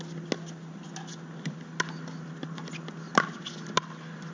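Pickleball rally: sharp pops of paddles striking the plastic ball, four in all, the loudest about three and a half seconds in, over a steady low hum.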